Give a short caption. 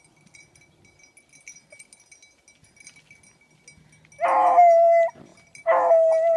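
Beagles baying while working a scent.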